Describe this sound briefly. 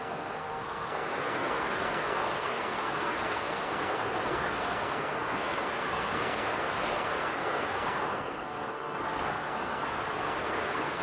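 Bixler foam RC plane in flight, heard from its onboard camera: a steady rush of air over the airframe and microphone, with the faint steady tone of its brushless electric motor.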